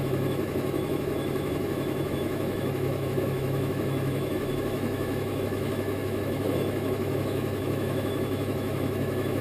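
Electric potter's wheel motor running with a steady low hum while a clay pot is thrown on it.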